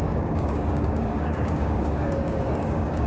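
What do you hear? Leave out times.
Alexander Dennis Enviro500 MMC double-decker bus running at a steady speed, heard from inside the cabin: a steady engine drone mixed with road and body noise, with no change in pitch.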